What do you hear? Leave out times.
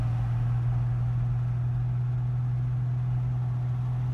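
Steady low drone of a car travelling at road speed, heard from inside the cabin: road and engine noise.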